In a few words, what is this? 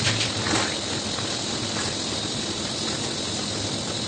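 simmering sauce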